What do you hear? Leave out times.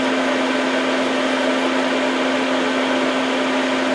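Steady fan-like motor hum with a constant low tone over an even hiss.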